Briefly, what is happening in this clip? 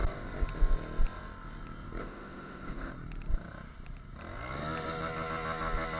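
Honda motorcycle engine heard from a camera mounted on the bike while riding, its pitch rising and falling with the throttle.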